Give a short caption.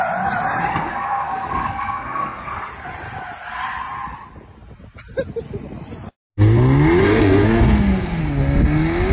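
Car tyres squealing in a long wavering squeal as a car drifts round a wet roundabout, with the engine running underneath.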